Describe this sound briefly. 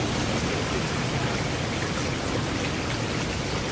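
Flowing water in a shallow garden stream: a steady, even rush without a break.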